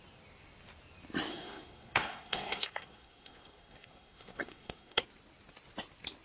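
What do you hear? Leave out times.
Metal hooks being worked off the ends of a bungee cord, clinking and clicking.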